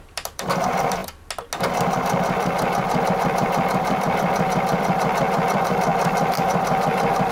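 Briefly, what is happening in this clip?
Domestic sewing machine stitching a seam closed near the fabric edge.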